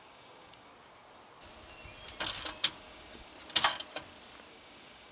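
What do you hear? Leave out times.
Socket ratchet clicking in quick irregular bursts as the nuts on the U-bolts of a bumper-mounted hitch receiver are run down and tightened.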